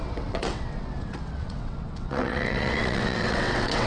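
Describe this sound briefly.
Miele Complete C3 Brilliant canister vacuum switched on.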